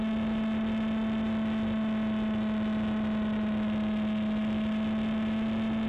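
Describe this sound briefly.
Motor and propeller of a radio-controlled P-51 Mustang model in flight, picked up close by the onboard camera: a loud, steady buzzing drone. Its pitch steps up and down a little a few times with throttle changes.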